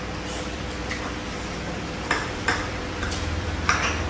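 Light, scattered clicks of chopsticks and spoons tapping porcelain bowls as people eat, about six at uneven intervals, over a steady low hum.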